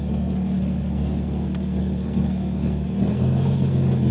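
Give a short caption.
1992 Jeep Cherokee XJ's 4.0-litre straight-six, straight-piped from the catalytic converter back, heard from inside the cab while driving.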